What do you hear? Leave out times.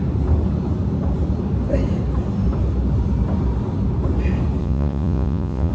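Steady gym background noise.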